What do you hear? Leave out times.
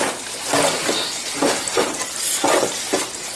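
Spaghetti being stirred and worked in a pot: a busy run of irregular wet clicks and squelches.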